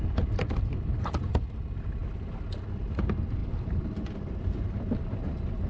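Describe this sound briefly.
Steady low rumble of wind buffeting the microphone on a small boat at sea.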